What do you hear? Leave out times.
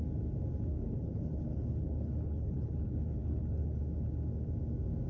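Cabin noise of a Boeing 737-700 climbing out after takeoff, heard from a window seat beside the CFM56-7B turbofan engine: a steady low rumble with a faint steady whine above it.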